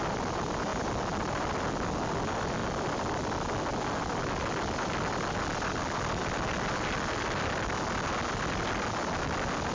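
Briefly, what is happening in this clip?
Cessna 172's piston engine and propeller in cruise flight, heard inside the cabin as a loud, steady drone mixed with rushing airflow.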